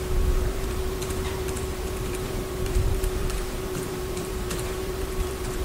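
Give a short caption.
Computer keyboard typing: faint, irregular key clicks as an email address is typed, over a steady low hum.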